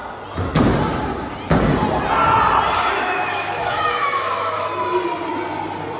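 Two hard slaps on a wrestling ring's mat about a second apart, the referee's pin count, followed by a crowd shouting and cheering.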